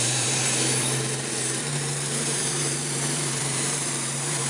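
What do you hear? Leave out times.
International Harvester 1466 tractor's turbocharged diesel engine running flat out under load while pulling a sled.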